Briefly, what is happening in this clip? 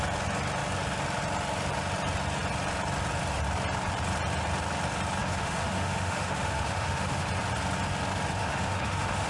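The crack filler-sealer unit's engine running steadily as it pumps hot sealant through the hose to the hand wand.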